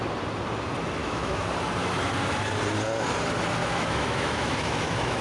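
City road traffic: motor vehicles running and idling around an intersection, a steady noisy rumble with a low engine hum that grows a little louder partway through.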